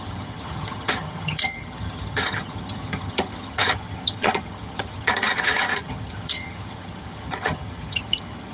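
Light taps and clicks of dishes and biscuits being handled on a tray, with two short ringing clinks of dishware and a brief rustle about midway.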